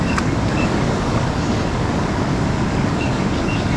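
Fast river water rushing and churning through rapids around a kayak, a loud steady wash, with a few faint short chirps and a single click about half a second in.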